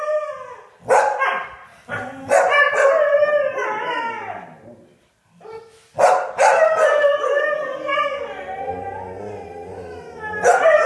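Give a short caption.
A Siberian husky howling, set off by an English springer spaniel pestering it, with two English springer spaniels howling along.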